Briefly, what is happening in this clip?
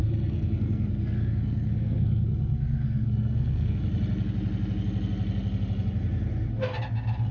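Nissan GU Patrol 4WD engine running at low revs under load as the vehicle crawls through a tight rock chute, a steady low rumble.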